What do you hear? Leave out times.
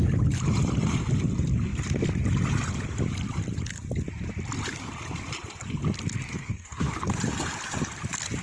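Wind buffeting the microphone on open sea, with choppy water sloshing around a small outrigger boat.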